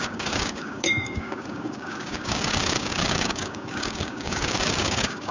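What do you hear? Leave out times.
A toothbrush scrubbing small plastic puzzle pieces in soapy water, in repeated short bursts of brushing with brief pauses between them.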